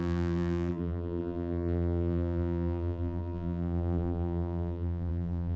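Car engine at full throttle during a drag race, its pitch climbing steadily. The pitch drops suddenly about half a second in, then climbs again.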